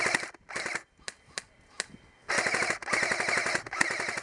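JG AUG airsoft electric rifle firing full-auto: a short burst at the start, a second short one, a few single cracks around one to two seconds in, then two longer bursts in quick succession before it stops.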